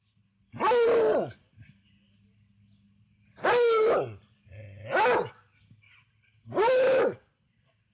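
Redbone Coonhound barking four times, each bark a loud call about half a second long that falls in pitch.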